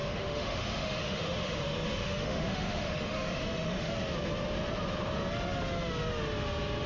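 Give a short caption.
FPV drone's electric motors and propellers whining steadily, the pitch wavering up and down with the throttle as it flies, over a low rumble of wind and prop wash on the onboard microphone.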